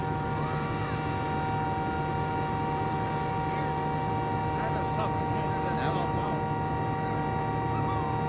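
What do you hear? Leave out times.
An engine running steadily at constant speed, a droning hum with a steady whine over it that never changes. Faint voices come and go.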